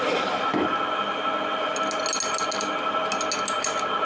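Manual metal lathe running with a steady whine from the spindle and gearing. A single knock comes under a second in, then a run of light metallic clinks from about two seconds on.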